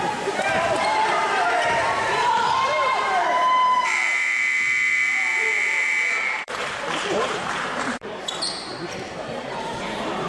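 A basketball being dribbled on a gym floor amid crowd voices, then a gym scoreboard buzzer sounding one steady tone for about two and a half seconds, starting about three and a half seconds in.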